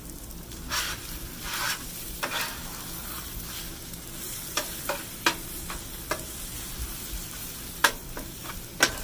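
Eggs and vegetables sizzling on a Blackstone steel flat-top griddle while a metal bench scraper chops and scrapes across the cooking surface, giving irregular clinks and scrapes over the steady frying.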